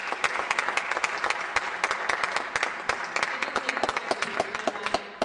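Audience applauding, the clapping thinning out and stopping just before the end.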